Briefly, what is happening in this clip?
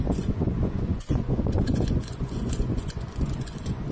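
Small metallic clicks and clinks of hand tools and linkage parts being worked inside an opened rotary diesel injection pump's governor housing, over a steady low background rumble.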